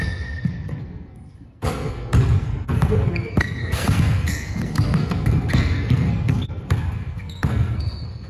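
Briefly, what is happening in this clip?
Basketballs bouncing on a hardwood gym floor, an irregular run of sharp, echoing knocks, with a few short high squeaks in between.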